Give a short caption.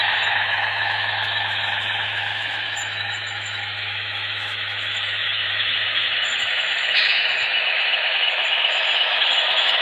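HO-scale model Baldwin Centipede diesel locomotive and its freight cars running on the track: a steady mechanical running noise with a low hum through most of it, growing louder as the train comes close.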